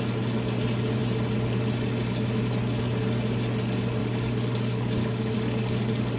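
Steady room tone: a low hum with a fainter higher tone over an even hiss, with no separate sound rising above it.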